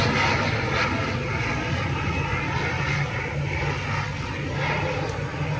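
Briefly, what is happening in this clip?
ATR 72-600 twin turboprop on final approach with gear down: a steady drone from its Pratt & Whitney PW127M engines and propellers.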